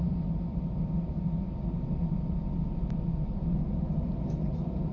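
Airbus A319 cabin noise while taxiing: a steady low rumble of the jet engines at taxi power, heard from inside the cabin, with a faint steady high tone and a single light click about three seconds in.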